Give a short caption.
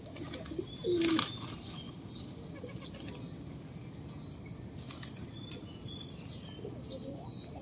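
A flock of feral pigeons.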